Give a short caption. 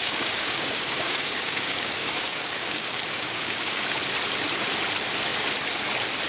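Small waterfall trickling and splashing over rocks: a steady, even rush of running water.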